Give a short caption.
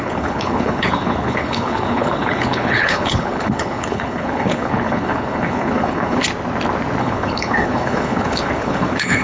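Vinegar hotpot broth simmering steadily in the pot, with scattered crinkles and clicks as fresh herbs and rice paper are handled to roll a spring roll.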